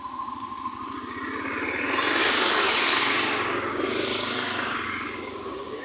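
Motor scooter passing close by on a gravel road, its engine and tyres growing louder and then fading away.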